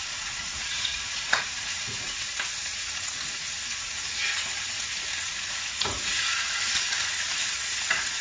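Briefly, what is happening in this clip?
Raw chicken pieces frying in hot oil in a stainless steel pan.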